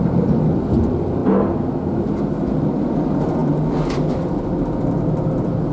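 Toshiba NEW SPACEL elevator car travelling upward between floors: a steady low hum and rumble, with a single thump about a second in.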